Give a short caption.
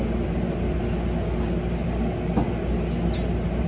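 Steady hum of a window-type air conditioner running.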